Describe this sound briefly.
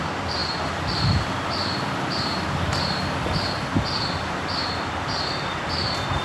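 Cloth rubbing and wiping over the plastic outer cover of a Honda Activa scooter's air filter box, with a few soft knocks, over a steady hiss.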